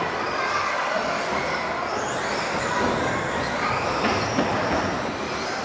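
Electric RC off-road cars with modified-class motors racing on an indoor track: several high motor whines rise and fall as the cars accelerate and brake, with one steep rising whine near the middle.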